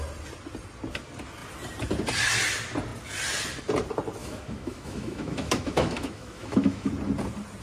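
Hard plastic dashboard panel of a ride-on toy car being lifted and shifted by hand. There are two scraping passes of plastic on plastic, then a run of sharp clicks and knocks as the parts bump and catch.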